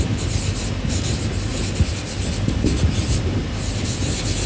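Marker pen writing on a whiteboard: faint scratchy strokes in short runs, with a couple of small knocks of the pen against the board.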